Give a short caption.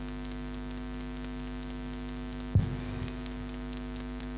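Steady electrical hum and buzz from a live-stage PA sound system left open between songs.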